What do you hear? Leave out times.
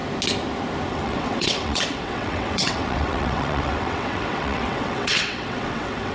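Arc welder's stick electrode briefly striking arcs on chips of a circuit board: about fifteen sharp cracks, irregularly spaced and some in quick clusters, over a steady hum.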